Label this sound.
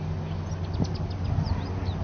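birds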